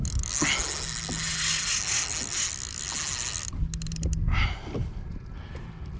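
Spinning reel being cranked against a fish on a deeply bent rod: the reel whirs mechanically in spells, with scattered clicks and a few low handling thumps.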